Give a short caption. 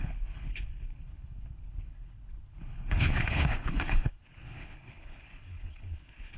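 Jacket fabric rustling and rubbing against the microphone in two loud bursts of scraping and clicks.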